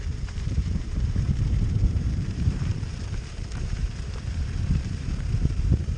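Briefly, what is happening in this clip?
Electric mountainboard rolling over a gravel path: its tyres crunch and crackle on the loose stones over a steady low rumble.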